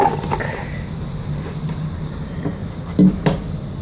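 Handling noise of a plastic light stick being lifted out of its cardboard box: a brief rustle of packaging, then quiet scraping, then two sharp knocks about three seconds in, a third of a second apart.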